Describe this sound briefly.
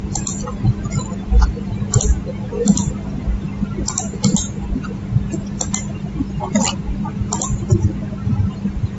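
Computer mouse buttons clicking, single clicks and quick pairs at irregular intervals, over a faint steady low hum.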